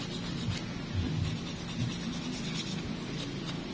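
Emery board rasping against a toenail in repeated strokes as the nail is filed.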